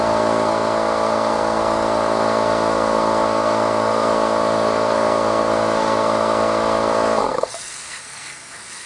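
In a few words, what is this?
air compressor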